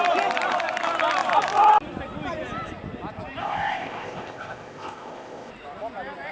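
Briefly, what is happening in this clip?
Men shouting over one another on a football pitch, players and touchline spectators calling out during play. The shouting is loud in two long stretches, with scattered quieter calls in between.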